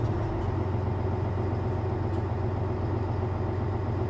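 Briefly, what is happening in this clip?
JR Shikoku 1000 series diesel railcar standing with its engine running at idle, with three bursts of air hissing from the brakes.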